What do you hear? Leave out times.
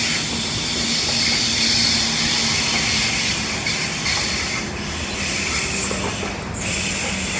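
Diesel freight train approaching.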